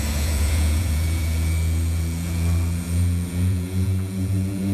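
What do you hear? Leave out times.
De Havilland Canada DHC-6 Twin Otter floatplane's Pratt & Whitney PT6A turboprop engine and propeller running steadily, a high turbine whine over a low propeller drone.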